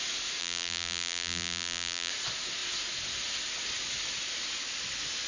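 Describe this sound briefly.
Steam hissing steadily and loudly from GWR 2-8-0 tank locomotive 4277 "Hercules". Two brief higher tones cut through the hiss.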